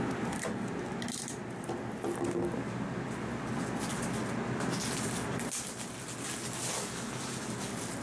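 Cellophane shrink wrap being torn and peeled off a plastic Blu-ray case: crinkling rustles with a few sharp clicks and taps, the longest crinkling stretch in the second half.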